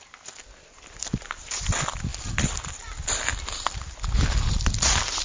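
Footsteps crunching on a gravel path, starting about one and a half seconds in, over a low rumble.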